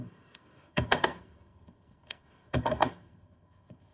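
Clear acrylic stamp block being tapped and pressed down while stamping a ground image over and over onto a card: short clusters of light clacks about a second in and again near three seconds, with a faint tap between.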